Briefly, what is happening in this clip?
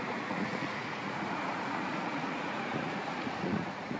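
Steady outdoor city street noise of road traffic.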